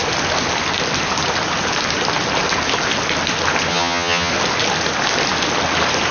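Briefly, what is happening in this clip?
Heavy rain falling steadily, with a dense, even hiss and countless small drop hits throughout.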